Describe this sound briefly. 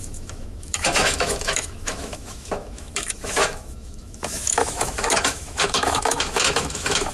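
Clicks and rattles of computer hardware being handled, coming in several clusters of sharp taps and clatters over a faint low hum.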